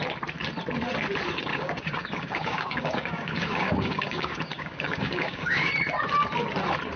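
Thick coconut-sugar syrup bubbling and popping in a wok, stirred with a spatula through the sticky rice balls; the syrup is at the sticky stage when the kalamay is mixed. About five and a half seconds in, a short high call is heard over it.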